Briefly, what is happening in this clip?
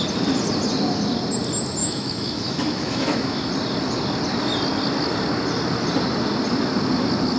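Outdoor ambience.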